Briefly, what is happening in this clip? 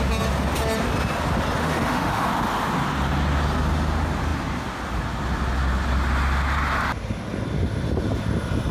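Heavy diesel dump trucks driving past with a low engine rumble, and horn blasts over it.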